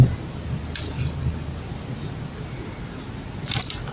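Small bell on a cat's collar jingling briefly twice, about a second in and again near the end.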